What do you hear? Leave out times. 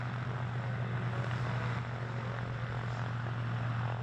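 The twin Pratt & Whitney R-1830 radial engines of a Douglas C-47A Skytrain running as the plane taxis close by: a loud, steady low drone with propeller noise.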